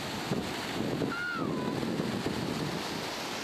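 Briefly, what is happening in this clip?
Ocean surf breaking and washing through shallow water, a steady rush with wind buffeting the microphone.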